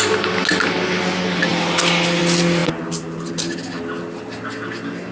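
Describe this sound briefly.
Sharp metallic clicks of a wrench on the differential drain plug of a Maruti Omni's rear axle as the plug is tightened.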